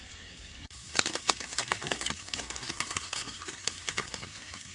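Hot water poured from a small pot into a plastic mug, with many light, irregular clicks and taps.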